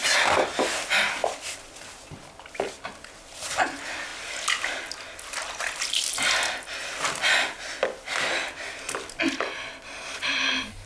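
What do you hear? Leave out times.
A woman breathing hard in short, irregular gasps and sobs, with cloth rustling as she pulls at a fabric binding.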